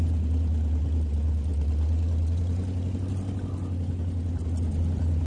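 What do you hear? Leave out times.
Off-road vehicle engine idling.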